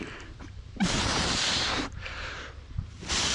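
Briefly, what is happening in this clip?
A man's heavy breathing close to the microphone, strained by the effort of fighting a big fish on a bent rod.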